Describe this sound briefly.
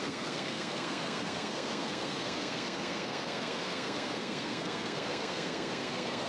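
Steady rushing of whitewater rapids, an even, unbroken noise of fast water pouring over rocks.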